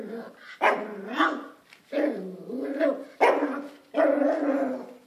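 Small dog barking repeatedly: about five drawn-out barks, roughly one a second, each starting sharply and tailing off.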